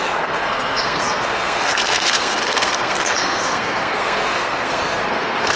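Northern cardinal bathing in a birdbath: a brief burst of splashing and wing-fluttering about one and a half seconds in and again a second later, over a steady outdoor hiss, with a few short high bird chirps.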